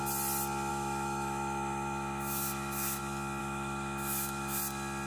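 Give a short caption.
Airbrush compressor running with a steady hum throughout.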